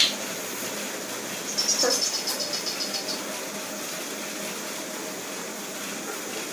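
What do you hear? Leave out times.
A few sharp clicks and taps as small parts and tools are picked up and set down.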